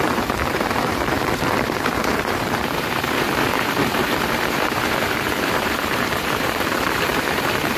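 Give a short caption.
Steady rain falling on vegetation, fields and a wet road.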